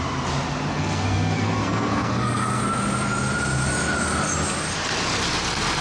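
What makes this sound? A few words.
siren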